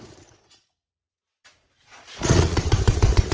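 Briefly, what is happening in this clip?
Homemade metal 3D-printed single-cylinder four-stroke engine running, its firing pulses rapid and evenly spaced.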